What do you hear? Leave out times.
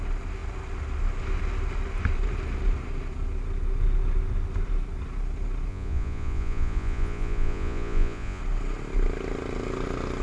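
Kawasaki KLR 650's single-cylinder four-stroke engine running while riding, its pitch rising and falling several times with the throttle, over a steady low rumble.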